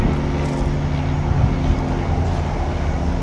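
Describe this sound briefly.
The 2011 Dodge Ram 3500's 6.7-litre Cummins inline-six turbo diesel idling steadily, with the occasional gust of wind on the microphone.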